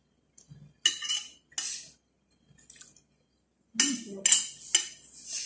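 Metal spoon and fork scraping and clinking against a ceramic plate while rice and chicken are scooped up. There are a few short scrapes in the first half and a quicker run of them near the end.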